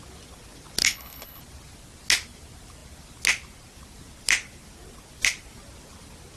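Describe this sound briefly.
Finger snapping.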